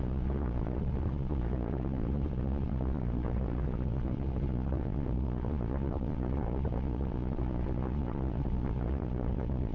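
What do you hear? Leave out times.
Steady, loud rush of rain falling, with a faint steady whine beneath it.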